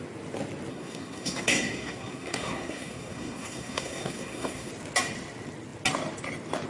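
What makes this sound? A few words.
spatula stirring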